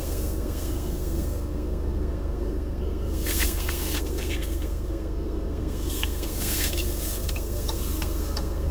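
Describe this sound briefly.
Steady low rumble of a car idling, heard from inside the cabin.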